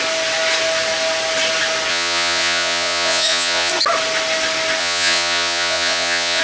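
A few light clicks and taps from small wooden pieces being handled and fitted together, with a brief rising squeak about four seconds in, over a steady background hum.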